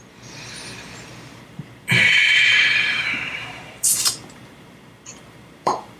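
A person shifting about in a chair. About one and a half seconds in comes a sudden loud breathy hiss that fades over a second or so, then a few sharp clicks and a short rustle.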